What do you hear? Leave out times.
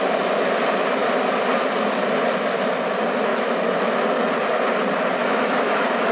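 Blue Origin New Shepard booster's BE-3 hydrogen rocket engine firing loud and steady during its powered vertical landing.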